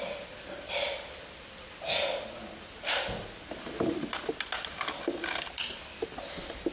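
Near-quiet room with a few faint soft sounds, then a run of faint, sharp, irregular clicks about three and a half seconds in.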